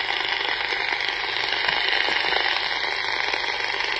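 Eurosonic EU40 27/81 FM handheld CB radio's speaker hissing with the squelch open: steady receiver static, slowly getting louder.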